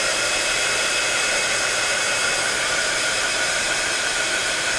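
Handheld heat gun switched on and blowing hot air steadily: an even fan hiss with a faint high whine, drying freshly applied acrylic paint.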